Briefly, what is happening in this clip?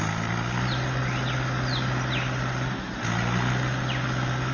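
Tractor engine sound.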